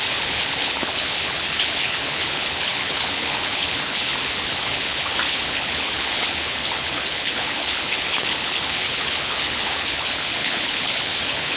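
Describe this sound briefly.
Heavy rain falling steadily, a dense even hiss of rain on the ground, walls and roofs, with scattered sharper drop hits standing out here and there.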